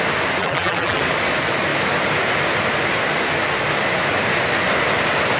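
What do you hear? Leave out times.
Heavy, constant rain falling, an even, unbroken hiss.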